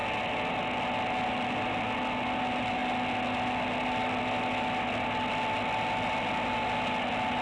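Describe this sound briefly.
John Deere 2256 combine harvester's diesel engine and threshing machinery running steadily under load while harvesting soybeans, a continuous drone with several steady whining tones.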